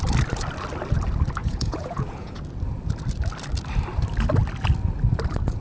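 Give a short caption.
Water sloshing and lapping close to the microphone, an uneven low rumble with many small scattered knocks and clicks.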